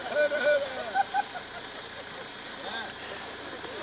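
Indistinct voices of several people talking, busiest in the first second and a half, over a steady background noise.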